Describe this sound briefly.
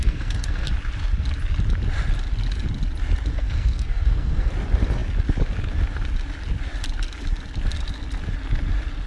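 Mountain bike rolling along a dirt trail: tyres running over dirt and rock with scattered clicks and rattles from the bike, under a steady low rumble of wind on the microphone.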